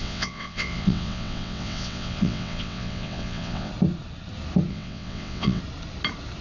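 Metal spoon stirring oxtail stew in a cast-iron potjie, clinking and scraping against the pot every second or so, over a steady low sizzle from the pot on the fire.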